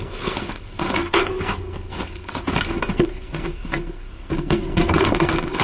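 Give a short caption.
Wooden rolling pin crushing pieces of dyed gym chalk: a dense, gritty crunching.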